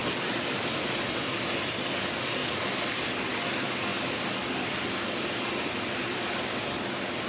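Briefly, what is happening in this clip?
Loaded coal train rolling past: steel wheels of the hopper cars running on the rails, over a steady drone from the diesel locomotives working up the grade ahead.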